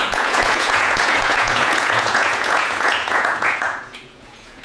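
A room full of people applauding, a burst of clapping that dies away after about four seconds.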